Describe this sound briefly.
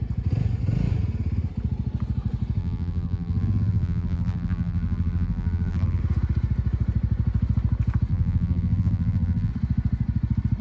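Yezdi Adventure motorcycle's single-cylinder engine running steadily while riding a rough off-road track.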